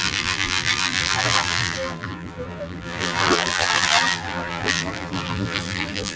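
Stainless steel sand scoop grinding and scraping into gravel under shallow water, then lifted out about three seconds in with water rushing and splashing out through its perforated basket.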